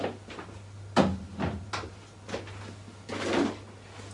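SMEG fridge door being opened and shut, with a few separate knocks and rustles as something is set inside, the sharpest about a second in, over a steady low hum.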